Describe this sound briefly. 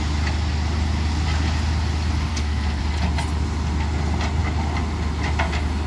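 LiuGong B160C crawler bulldozer's diesel engine running steadily while it works, a deep continuous hum.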